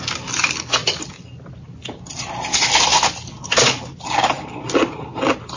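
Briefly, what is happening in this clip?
Close-miked chewing and crunching of ice (freezer frost and hollow ring ice): dense, irregular crunches in runs, with a few brief pauses.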